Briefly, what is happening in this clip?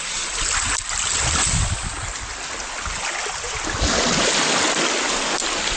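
Wind on the microphone and small waves lapping at a lake shore.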